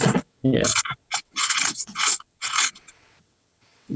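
Brief talk and a 'yeah' over a video-call line, with small plastic LEGO pieces being handled and clicked in the fingers.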